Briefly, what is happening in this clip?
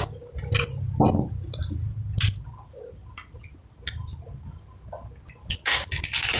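Young jengkol (dogfruit) being peeled by hand: scattered sharp, crisp clicks and cracks as the tough dark skin splits, with a denser run of cracking later on.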